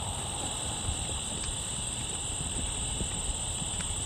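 Steady, high insect chorus in the surrounding field, with a few faint hoofbeats from a horse moving over grass.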